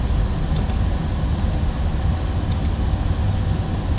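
Steady low background rumble, with a few faint light clicks from hands working a small screw and precision screwdriver into a small drone's plastic prop guard.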